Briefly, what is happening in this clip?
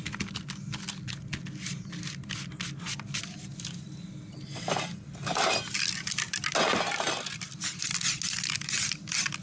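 Paper crackling as it is pressed onto and lifted from wet spray paint.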